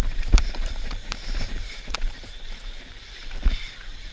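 Wind and handling rumble on a body-worn action camera's microphone, with a few sharp knocks and bumps as the wearer climbs over a wooden obstacle wall; the clearest knocks come about half a second in and near the end.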